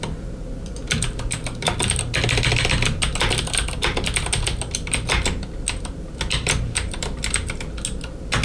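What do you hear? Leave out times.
Typing on a computer keyboard: irregular runs of key clicks with short pauses.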